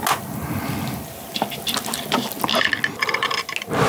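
Metal tong-chopsticks clinking against the pan and stirring and lifting a clump of wet ramen noodles out of the broth, with small wet clicks and dripping; a sharp clink comes about a third of a second in. Near the end a steady breath of air starts as the noodles are blown on to cool them.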